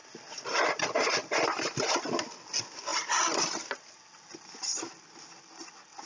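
Rummaging in a cardboard box: irregular rustling and rubbing of paper and packed items with a few light knocks, dying down after about four seconds.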